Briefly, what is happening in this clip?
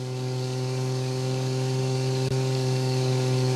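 Simulated tractor engine sound from driving-simulation software: a steady, buzzy engine drone.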